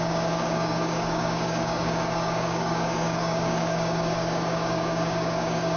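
A CNC vertical milling machine running with a steady hum and a faint high whine. The 3/8-inch end mill is creeping down toward the vise at a feed rate turned nearly to zero.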